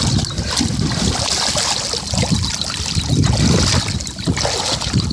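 Shallow paddy-field water splashing and sloshing irregularly as legs wade through it and a plastic box trap is worked and lifted clear of the water.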